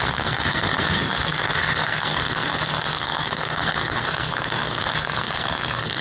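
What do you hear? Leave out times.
Light rain falling on an umbrella held just over the camera: a soft, steady patter of drops on the fabric.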